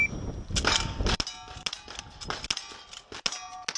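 A shot timer's short high beep, then a rapid string of gunshots from a single-action revolver and a lever-action rifle, with steel targets ringing after each hit.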